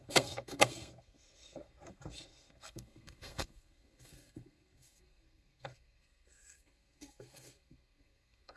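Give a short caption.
Close handling noise: a hand and knit sweater sleeve rubbing near the microphone, with scattered small clicks.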